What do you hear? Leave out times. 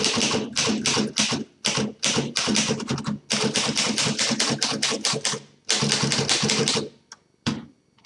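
A fully refurbished 1931 Royal Model P manual portable typewriter being typed on.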